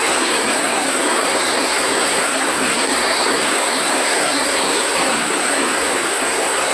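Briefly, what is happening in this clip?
Steady rush of flowing river water, with a high, steady drone of insects over it.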